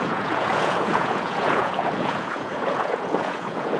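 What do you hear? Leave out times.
River current rushing and splashing over a shallow stony bed close by, a steady wash broken by many small irregular splashes and gurgles.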